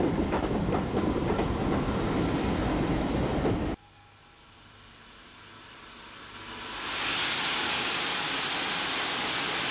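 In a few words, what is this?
steam locomotive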